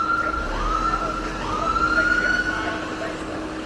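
An emergency vehicle siren gives three short rising whoops about a second apart, each sweeping up and holding its pitch, with a low rumble underneath.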